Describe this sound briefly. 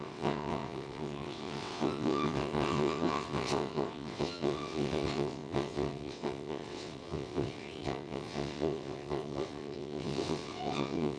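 Interior of a JR West 227-series electric train running: a steady running rumble, with the wheels clicking over rail joints and points.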